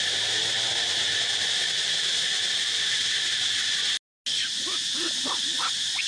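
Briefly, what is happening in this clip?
Steady, high-pitched chorus of forest insects, an unbroken buzz.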